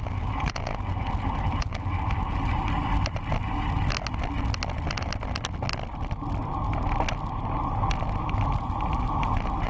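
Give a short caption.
Heavy wind rush buffeting the microphone of a camera on a road bike moving at race speed, with scattered sharp clicks and ticks.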